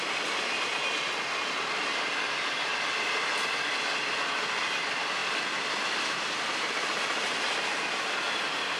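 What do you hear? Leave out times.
Intermodal freight cars of a long train rolling past: a steady rumble of steel wheels on rail, with faint high wavering squeal from the wheels.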